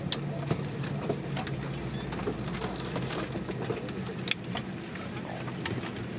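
Airbus A320 cabin noise while taxiing: the engines' steady low hum at idle, with a few short sharp clicks.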